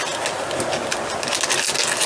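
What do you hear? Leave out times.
Paper craft pieces being handled: crisp rustling and light clicks of a card of glitter mini banner pieces and paper against the layout.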